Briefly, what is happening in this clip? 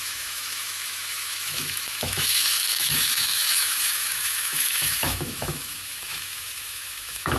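Onions and meat sizzling as they brown in a clay tagine, stirred with a wooden spoon.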